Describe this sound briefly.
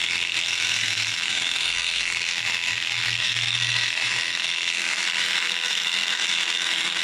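Heiniger cordless dog clipper running steadily as it trims the fur on a dog's paw pads.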